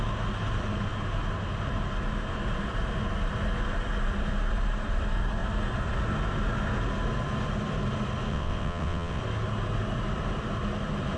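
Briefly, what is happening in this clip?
Heavy wind noise buffeting the microphone at track speed, with the Yamaha MT-09's three-cylinder engine running steadily underneath.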